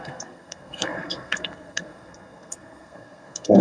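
Scattered light clicks, irregular and mostly in the first two seconds, with a voice starting just before the end.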